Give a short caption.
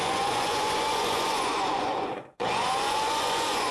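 Electric blender motor run in three loud pulses, the first short.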